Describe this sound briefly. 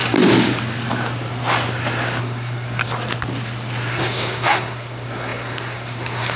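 Jiu-jitsu grappling on foam mats: cloth gis rustling and scuffing, with irregular thumps of bodies and limbs on the mat.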